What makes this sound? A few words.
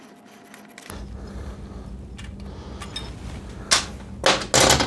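hand tools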